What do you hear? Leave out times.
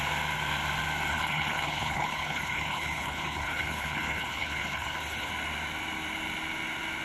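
Kubota DC-105X rice combine harvester running steadily at working speed.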